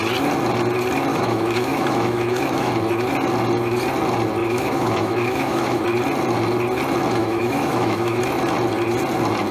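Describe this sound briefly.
Modified toy washing machine running a wash, its small electric motor whirring steadily as it turns the drum with water and a single item inside, with a regular rhythmic churn.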